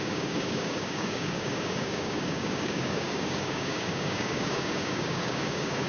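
A steady, even rushing noise that holds level without a break.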